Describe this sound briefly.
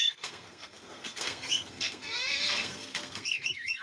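Alexandrine parakeets in an aviary, calling in short, scattered screeches.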